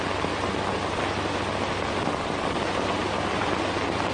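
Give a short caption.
Steady hiss over a low hum, with a few faint crackles: the surface noise of a worn 1930s optical film soundtrack.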